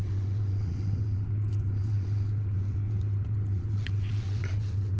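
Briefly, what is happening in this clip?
Steady loud low rumble of wind on the camera's microphone, with faint scrapes and clicks from handling a cuttlefish on stone.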